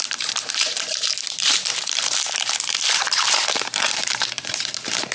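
Foil wrapper of a Pokémon trading-card booster pack being torn open and crinkled by hand, a continuous run of sharp crackles and rustles.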